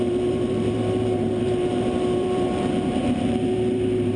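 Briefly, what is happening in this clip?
John Deere 843J feller buncher running: a diesel engine hum under the steady whine of its spinning disc saw head.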